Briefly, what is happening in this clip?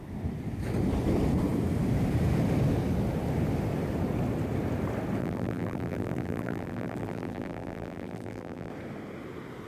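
Ocean surf on a sandy beach.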